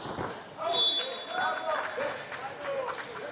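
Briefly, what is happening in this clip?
Court-side voices of players and spectators on an outdoor 3x3 basketball court, with faint knocks of play.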